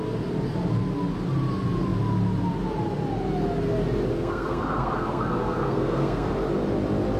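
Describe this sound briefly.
An emergency-vehicle siren: a long wail falling slowly in pitch.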